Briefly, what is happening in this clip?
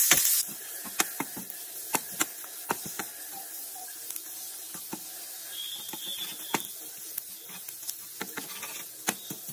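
Diced meat frying in hot fat in a non-stick frying pan, with loud sizzling and crackling, stirred with a wooden spatula.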